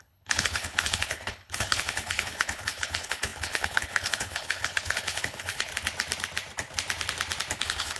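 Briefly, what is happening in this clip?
1936 Dankers typewriter typed at full speed: a rapid, dense clatter of keystrokes and type bars striking the platen. The clatter breaks off in a few short pauses.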